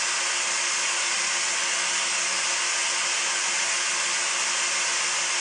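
Steady hiss with a faint low hum. It is the same background noise that runs under the speech on either side, with no change or event in it.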